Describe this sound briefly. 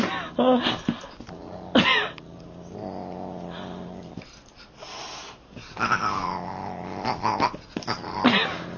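A cat and a dog play-fighting: growling and a cat's drawn-out yowls.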